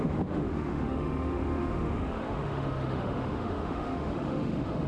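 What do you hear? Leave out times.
A racing kart's 6.5 hp GX200 single-cylinder four-stroke engine running hard, heard onboard.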